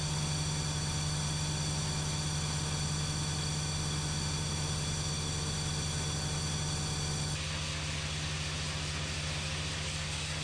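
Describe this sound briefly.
Grain vacuum running, a steady machine drone with a high whine over it, moving soybeans.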